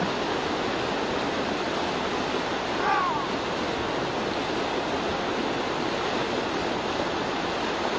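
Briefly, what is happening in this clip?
Fast mountain river rushing over rocks, a steady noise of whitewater.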